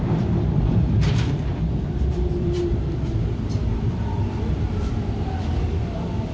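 Bombardier T1 subway train running on the rails: a steady low rumble with a few sharp clicks from the wheels and track, and a faint falling whine in the last few seconds.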